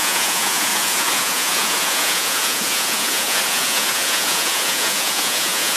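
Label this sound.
waterfall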